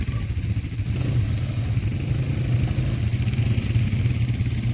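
Quad-bike (ATV) engine running steadily at low revs, with a strong low engine note that holds fairly even throughout.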